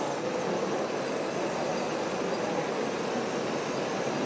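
Steady mechanical whir and rumble of radio-controlled model construction machines (a dump truck and an excavator) working in dirt.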